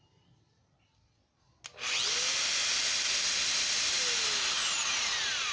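Bosch GWS 9-125 S 900 W variable-speed angle grinder running unloaded with no disc fitted: switched on with a click about one and a half seconds in, it spins up fast to a high whine, runs briefly, then is switched off and winds down, the whine falling in pitch as it coasts to a stop.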